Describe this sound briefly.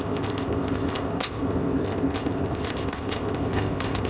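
Campfire crackling.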